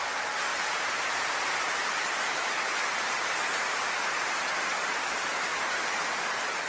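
Large concert audience applauding steadily in a dense, even wash of clapping that fades out near the end.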